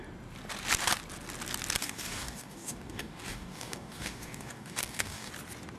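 Dry leaf litter and grass rustling and crackling as a hand handles a box turtle in it, in scattered short crackles, the loudest about a second in and again near the five-second mark.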